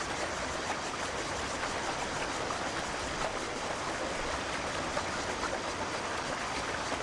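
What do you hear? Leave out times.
Steady, even rushing hiss with no speech, unchanging in level.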